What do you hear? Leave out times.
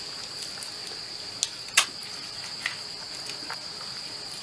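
A large knife chopping chicken pieces on a wooden block.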